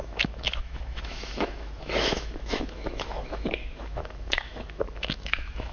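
Close-miked eating of a cream-filled bun with a crumbly sugar crust: biting and chewing, with many small wet mouth clicks and smacks and a few short crunches of the crust.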